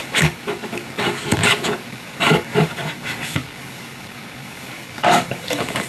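Handling of a VHS-tape-style collector box as its outer case is slid off to show the figure inside. Scattered rustles and light clicks come first, then a short pause, then two sharp clicks near the end.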